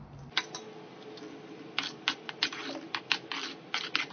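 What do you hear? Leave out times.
Spoon mixing flour into a thick palmyra-fruit dough in a bowl.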